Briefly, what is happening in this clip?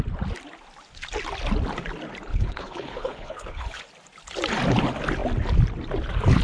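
Canoe paddle strokes swishing and splashing in lake water beside the hull, with wind buffeting the microphone.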